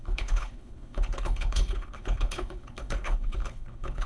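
Typing on a computer keyboard: quick runs of key clicks with a couple of short pauses.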